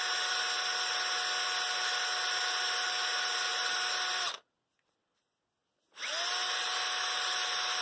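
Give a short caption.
A cordless drill spins a wooden dowel while sandpaper is held against it, sanding the dowel down.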